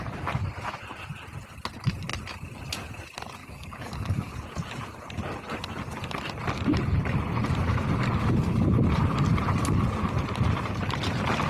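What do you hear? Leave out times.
Mountain bike riding fast down a dry dirt trail: continuous tyre and trail rumble with rattling and quick clicks and knocks from the bike and loose stones.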